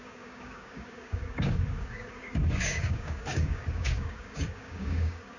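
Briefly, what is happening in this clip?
Honey bees buzzing steadily around the hives, a continuous hum, with scattered clicks and low thumps over it.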